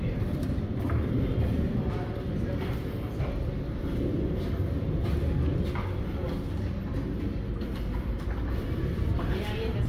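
Footsteps on a stone tunnel floor and stone stairs, faint knocks about once a second, over a steady low rumble.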